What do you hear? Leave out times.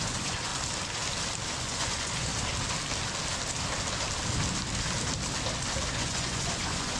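Heavy rain pouring down steadily in a downpour.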